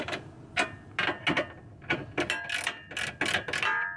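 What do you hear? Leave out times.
Socket ratchet clicking in quick runs while nuts are run down on the mounting bolts of a fridge slide, mixed with scattered metal clinks of bolts and washers.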